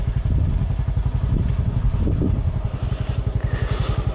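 Motorcycle engine running at low speed, a steady low pulsing drone heard from on the bike.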